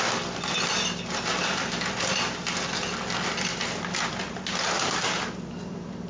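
Fritos corn chip bag crinkling and rustling as a hand reaches in for a few chips, with a louder crackle about four and a half seconds in as the bag is put down.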